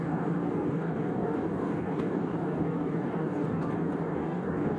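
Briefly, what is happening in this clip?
Steady cabin drone of an Airbus airliner in flight, the jet engines and airflow heard from a window seat, with a few faint clicks.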